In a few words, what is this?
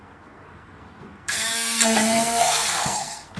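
immersion blender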